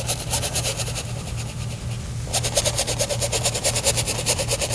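Paintbrush scrubbing acrylic paint onto a stretched canvas in quick short strokes, about ten a second, with a brief pause about two seconds in. A faint low hum runs underneath.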